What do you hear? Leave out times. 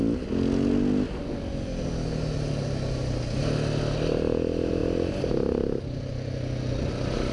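KTM 690 SMC R's single-cylinder four-stroke engine under way, revving up and down again and again through a run of bends.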